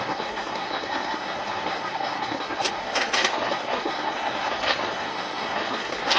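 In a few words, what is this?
truck engine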